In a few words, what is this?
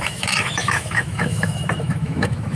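metal parts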